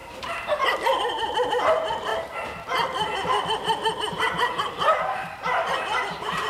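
Many shelter dogs barking and yipping at once, their calls overlapping into a continuous din.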